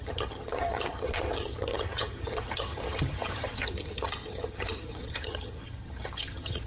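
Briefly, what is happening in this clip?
A person chewing chicken curry and rice eaten by hand, close to the microphone, with frequent irregular wet mouth clicks. A low steady hum sits underneath.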